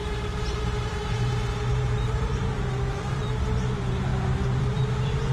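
Small FPV quadcopter's electric motors and propellers whining steadily in flight, the pitch wavering gently up and down as the throttle changes.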